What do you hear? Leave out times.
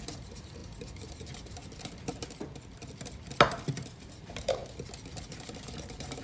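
Hand whisk beating a cream cheese and milk batter in a glass bowl.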